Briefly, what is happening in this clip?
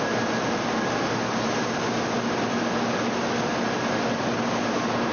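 A stationary N700 series Shinkansen standing at the platform, its on-board equipment running with a steady, even rush of noise.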